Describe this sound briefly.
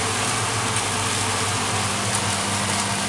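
Polyurethane foam shredder running steadily: a constant electric-motor hum under an even rushing whir from the spinning shredding chamber.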